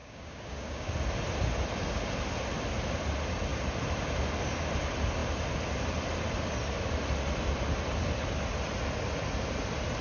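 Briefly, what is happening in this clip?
Water pouring over a low concrete weir and rushing through the shallow channel below.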